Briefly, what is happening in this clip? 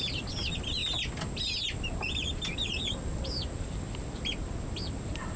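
Young chicks peeping.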